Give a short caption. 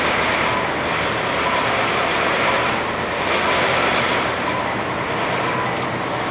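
Road and engine noise from a moving vehicle, with a low engine hum and several swells of louder noise as a line of oncoming trucks passes close by.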